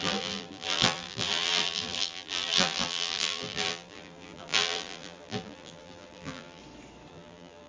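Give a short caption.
Crisp fried tortilla chips tossed with metal tongs in a large stainless-steel bowl: dry rustling and crackling with clicks of the tongs against the steel.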